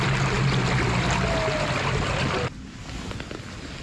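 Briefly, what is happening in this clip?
Fishing kayak under way on a calm lake: water rushing along the hull with a steady low hum from the drive.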